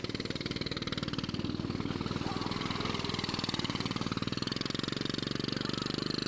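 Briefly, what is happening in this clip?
Turbocharged, fuel-injected Predator 420cc single-cylinder engine on a go-kart running under load as the kart is driven, its pitch rising and falling with the throttle.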